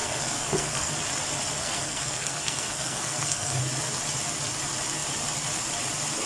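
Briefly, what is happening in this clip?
Tomato-onion masala sizzling steadily in a wok as cauliflower florets are tipped in.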